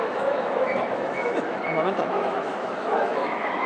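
Dogs yipping and barking over the steady babble of a large indoor crowd, with a few short high yips in the first half.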